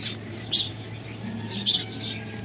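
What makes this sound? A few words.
bird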